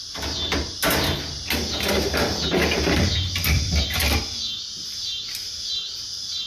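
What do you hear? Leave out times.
Clinks, scrapes and rattles of loose copper armature windings being pulled free and handled.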